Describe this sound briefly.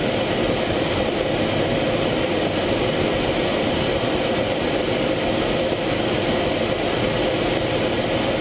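F-16 jet engine and airflow heard from inside the cockpit in flight: a continuous, unchanging noise with a steady mid-pitched hum.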